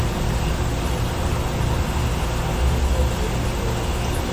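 Steady low background rumble with a few faint steady hums above it, and no speech.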